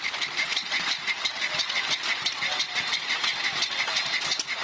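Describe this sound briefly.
Antique hit-and-miss stationary gas engine running steadily: a constant clatter of rapid clicks from its firing and valve gear, with no change throughout.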